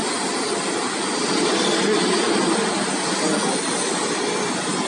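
Steady rushing roar of a flatbed CNC cutting table's vacuum hold-down blower running without letup.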